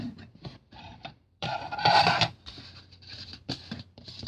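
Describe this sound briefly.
Hand-handling of a plastic model airplane and its packaging: a few small clicks and knocks.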